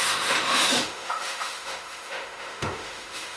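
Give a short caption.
Metal hand plane shaving a hardwood board, flattening a slight bow out of its face.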